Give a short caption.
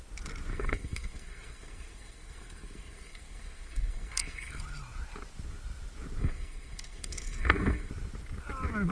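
A climber's breathing and short wordless vocal sounds while climbing a granite crack, with scattered clicks and clinks of climbing gear (nuts on a carabiner) being handled, over a steady low rumble on the microphone.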